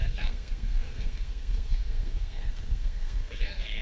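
Footsteps of people walking on a paved street, with irregular knocks from the handheld camera and a steady low rumble of wind on the microphone.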